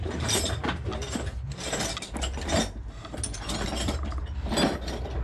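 Ratchet wrench clicking and metal tools clinking on an Isuzu 4BC2 diesel engine during a top overhaul, in irregular clicks and knocks over a low steady hum.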